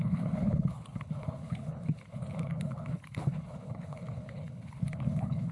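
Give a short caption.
Water sound recorded underwater: a low, uneven, muffled rumble of moving water.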